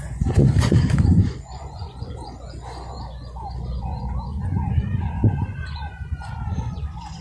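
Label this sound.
birds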